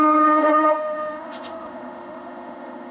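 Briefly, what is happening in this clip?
Muezzin's call to prayer sung through the minaret loudspeaker.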